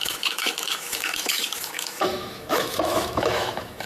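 Long metal screwdriver scraping and prying inside an emptied plastic charcoal canister housing, working at an inner part that seems glued or molded into the case. Irregular crunching scrapes and clicks, dense for the first two seconds, then fewer and sharper clicks.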